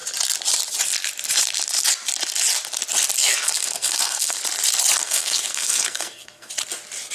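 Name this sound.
card pack wrapper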